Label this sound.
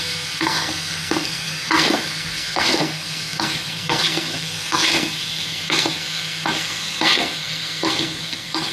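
stir-frying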